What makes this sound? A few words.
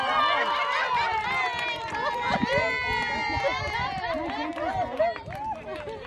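people cheering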